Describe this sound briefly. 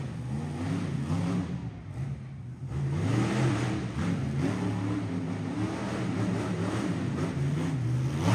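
Monster truck engine revving hard and backing off in repeated surges as the truck drives the course and jumps.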